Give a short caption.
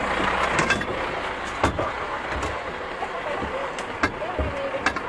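Fire engine's diesel engine running at idle, with several knocks and clicks as the crew climbs into the cab.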